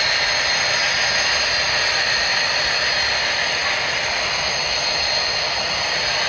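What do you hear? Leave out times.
Freight train cars rolling past under a steady hiss of rain.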